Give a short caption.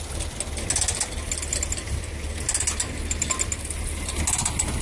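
Compost spreader trailer working.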